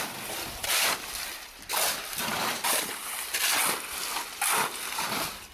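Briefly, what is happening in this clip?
Dump truck tipping a load of crushed gravel, a steady rushing noise of the engine and pouring stone.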